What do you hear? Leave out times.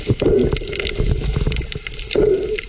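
Muffled water sloshing and gurgling heard underwater, through a submerged camera, with irregular surges of swirling water.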